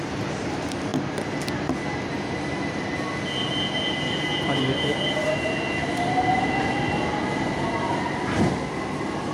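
Inside a BTS Skytrain car standing at a platform: the steady rumble of the train's equipment, with a few clunks. A steady high tone runs through the middle, and a whine rises slowly in pitch through the second half.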